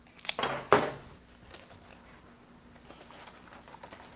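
Rustling and two sharp clicks about half a second and a second in as flower stems are handled and pushed into a centerpiece arrangement, then faint rustling.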